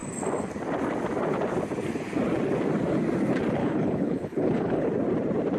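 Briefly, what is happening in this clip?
City street traffic: cars and buses passing, with wind on the microphone.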